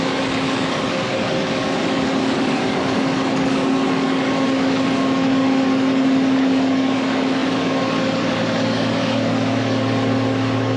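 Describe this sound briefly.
John Deere tractor engine running steadily under way, heard from inside the cab.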